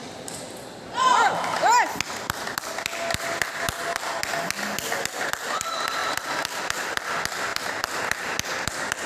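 Table tennis balls clicking off bats and tables in a large hall, an irregular patter of several hits a second from more than one table. Two loud short squeaks come about a second and one and a half seconds in.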